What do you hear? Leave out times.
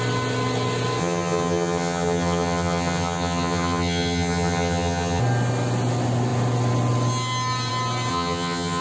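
Four-spindle CNC wood machining centre cutting small wooden parts: the spindles run with many steady tones over a dense cutting noise.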